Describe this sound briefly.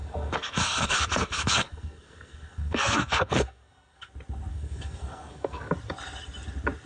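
Sailboat under way in rough seas: waves rushing and splashing along the hull, with a steady low wind rumble on the microphone.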